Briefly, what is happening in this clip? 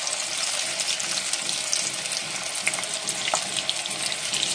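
Battered lotus stem strips deep-frying in hot mustard oil in a steel pan: a steady, dense crackling sizzle. A wire strainer stirs through the oil with small clicks and scrapes against the pan.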